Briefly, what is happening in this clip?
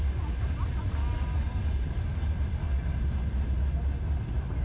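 Open-air market background: a steady low rumble throughout, with faint voices of people talking at a distance.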